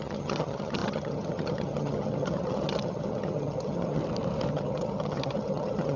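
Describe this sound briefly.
Bicycle running fast downhill on a rough road: a steady rush of wind and tyre noise with frequent knocks and rattles from bumps.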